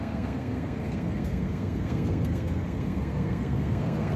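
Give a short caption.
1971 Chevrolet C10 pickup's small-block 350 V8 running steadily while the truck is driven, heard from inside the cab as a loud low rumble.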